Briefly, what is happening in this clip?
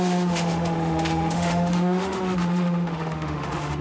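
Yugo rally car's engine heard from inside the cabin at speed.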